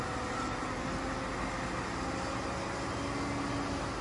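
Caterpillar 992G wheel loader's diesel engine running steadily as the loader tips a bucket of soil into a dump truck.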